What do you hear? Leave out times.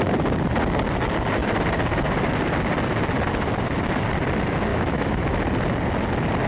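Loud, steady rushing of air over a parachutist's camera microphone during the exit from an Mi-8 helicopter and the fall that follows.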